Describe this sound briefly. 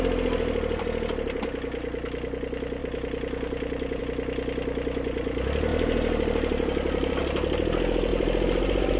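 Kubota compact tractor's diesel engine running.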